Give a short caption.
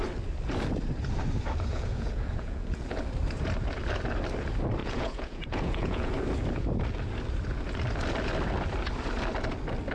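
Mountain bike riding a rough trail: a steady rumble of wind buffeting the microphone, with many short knocks and rattles from the tyres and bike over the ground.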